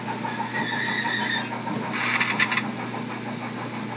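Model steam locomotive's LokSound DCC sound decoder playing its running sounds through the model's small speaker: a steady hum with a pulsing beat, a higher whine from about half a second in, then a short hiss about two seconds in.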